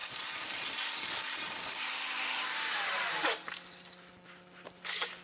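Table saw ripping a sheet of laminate along the rip fence. The cut ends about three seconds in, and the saw then runs on unloaded with a quieter steady hum.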